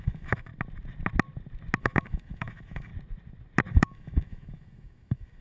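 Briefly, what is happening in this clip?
Mountain bike riding down a rough dirt trail.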